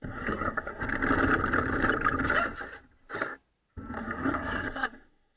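Nikko radio-controlled toy car's electric motor and tyres running over rough pebbled concrete, heard close up from a camera mounted on the car. It runs in spurts that start abruptly: a long run of about three seconds, a brief one, then another of about a second and a half.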